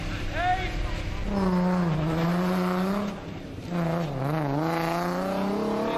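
Nissan 350Z rally car's V6 engine working hard, its note falling and rising twice as the driver comes off and back on the throttle, with a couple of short squeals in the first second.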